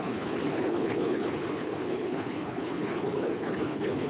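Steady distant rumble of an Aermacchi MB-339 jet tumbling through a solo aerobatic manoeuvre, mixed with wind noise on the microphone.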